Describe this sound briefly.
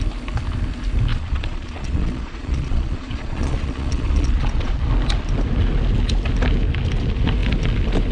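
Heavy wind buffeting on the microphone, a steady low rumble, with many irregular clicks and knocks mixed in.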